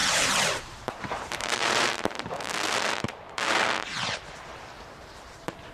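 Firework rockets launching one after another, each a rushing whoosh that falls in pitch, four in all. Sharp bangs from rockets bursting overhead come about a half, two, three and five and a half seconds in.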